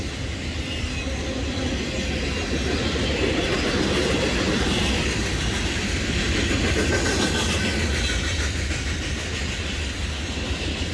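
Freight cars of a passing freight train rolling by: a loud, steady rumble of steel wheels on the rails.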